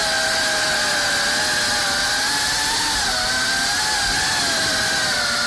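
CineLog35 cinewhoop's brushless motors and ducted propellers whining loudly, heard from the camera mounted on the drone. Several tones rise and dip together as the throttle changes through the turns.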